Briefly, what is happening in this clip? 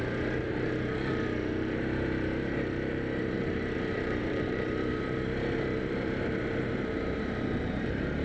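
Yamaha Grizzly 700 ATV's single-cylinder engine running under way on the trail.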